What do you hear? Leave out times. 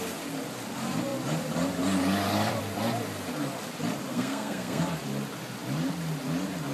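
Off-road buggy's engine revving up and down again and again as it claws over rocks and through a muddy creek bed, its tyres spinning and throwing mud and water.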